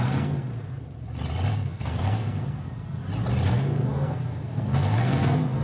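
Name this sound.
truck engine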